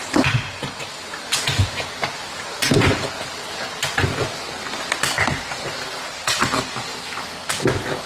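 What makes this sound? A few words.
stirring stick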